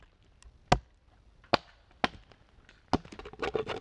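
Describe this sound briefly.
Hatchet blows on wooden posts: sharp chops and knocks.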